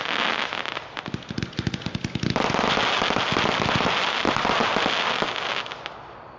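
Epic Uncle Sam's Salute, a 168-shot firework cake, firing: rapid sharp pops and crackling bursts, densest from about two and a half to five seconds in, then fading out near the end.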